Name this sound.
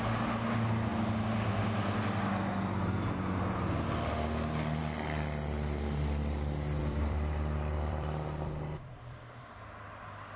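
car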